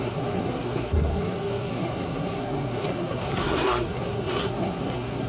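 Thread being pulled through the stitching holes of a small leather moccasin, with a short rasp of thread on leather a little past the middle and another brief one soon after. A couple of soft knocks from handling the work, over a steady low hum.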